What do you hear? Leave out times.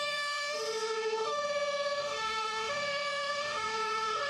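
German two-tone fire-truck siren (Martinshorn) on a GW-L2 logistics truck, alternating between a high and a low note.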